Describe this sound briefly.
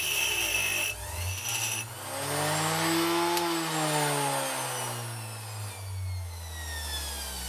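Ferrex 120-watt mini bench grinder's carborundum wheel grinding a large steel chisel: a harsh grinding hiss in several passes, the motor's pitch dropping each time the big chisel bogs it down and rising again between passes.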